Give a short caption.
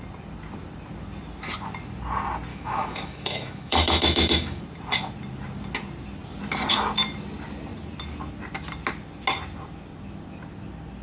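A spoon clinking and scraping against a bowl at irregular intervals while stirring ground peanuts with honey into a sticky mass.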